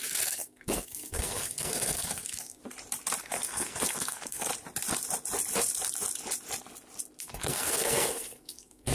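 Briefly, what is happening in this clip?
A spoon clinking in a cereal bowl and crunchy chewing of cereal, as scattered sharp clicks.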